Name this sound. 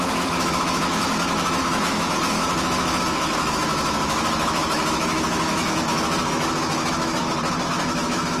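outboard motor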